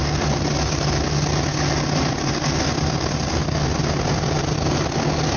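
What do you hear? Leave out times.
Scania 142's 14-litre V8 diesel running steadily under way, heard from inside the cab. A faint high whine slowly drifts lower.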